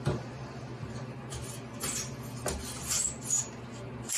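Aluminium leg tube of a tub transfer bench being pushed into its frame socket: light metal scraping with a few sharp clicks, the loudest a quarter second in and another near the end as the leg's push-button pin snaps into its hole.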